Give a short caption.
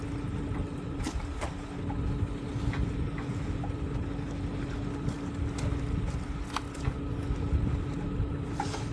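Vehicle engine idling steadily with a constant hum, and a few light knocks and clicks.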